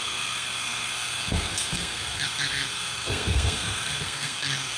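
Small handheld rotary tool running with a steady high-pitched whine as it grinds down toenails, with a few low bumps about one and a half and three and a half seconds in.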